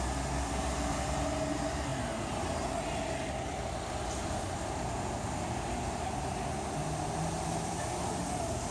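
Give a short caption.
Diesel engines of retired Flxible and Orion I transit buses pulling away and passing close by, revving up and falling back repeatedly as they move off through their gears, over steady city traffic noise.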